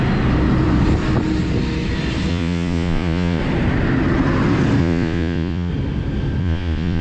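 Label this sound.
tractor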